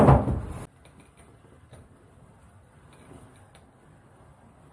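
A brief loud rustling scrape against the foam board, then a faint, steady hiss with a few soft ticks as an electric hot knife melts its way through the foam insulation board.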